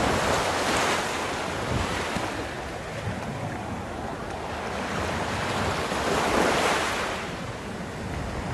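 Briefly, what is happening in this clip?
Sea waves breaking and washing up a sandy beach.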